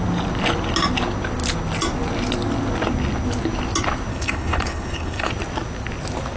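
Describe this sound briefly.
Metal fork clicking and scraping on a plate of rice and stew, with chewing.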